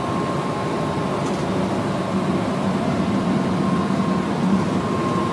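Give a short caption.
Steady running noise of a Shinkansen bullet train at speed, heard from inside a passenger car: an even low rumble with a faint steady whine above it.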